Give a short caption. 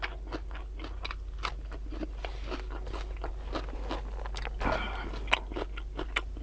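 Close-miked chewing, biting and crunching of food in a mukbang, with many short sharp mouth clicks scattered throughout, over a steady low hum.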